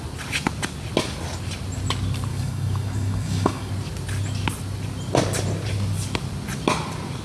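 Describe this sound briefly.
Tennis balls struck by racquets in a rally.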